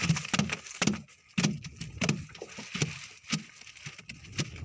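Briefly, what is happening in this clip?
A large ray caught in a net, slapping and thumping against a boat's deck as it is handled.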